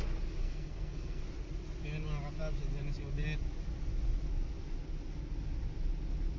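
Inside a moving car in heavy rain: the steady rumble and hiss of the car running on a wet road, with a voice speaking briefly about two seconds in.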